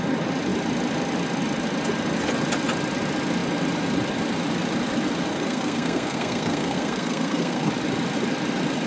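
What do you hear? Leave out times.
Steady cockpit noise of a taxiing Boeing 737-800: its jet engines at idle under a constant rushing hiss, with thin high steady whines.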